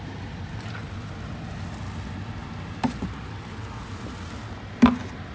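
Liquid poured from a plastic jug into a PVC condensate drain pipe, trickling down the line to flush a clog, over a steady background noise. Two short knocks, the second louder near the end.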